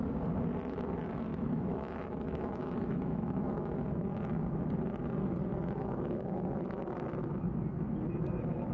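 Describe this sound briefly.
Delta II rocket climbing after liftoff, its main engine and strap-on solid boosters heard from a distance as a loud, steady, unbroken rumble.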